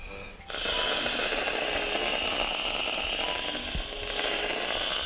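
Aerosol can of whipped cream hissing as it sprays cream onto a plate, starting just under a second in and holding steady.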